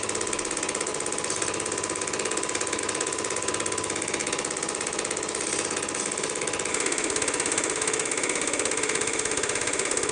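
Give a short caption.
Film projector running: a steady mechanical whirr of the mechanism with a constant hum and hiss, unchanging throughout.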